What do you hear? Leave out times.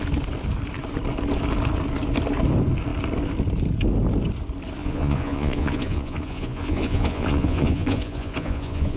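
Mountain bike riding on dirt singletrack: wind rushing over the microphone over the rumble of tyres on the trail, with frequent short knocks and rattles from the bike over bumps.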